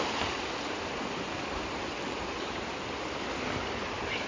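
Steady rush of fast-flowing river water. At the very start the splash of a cast net landing on the surface dies away.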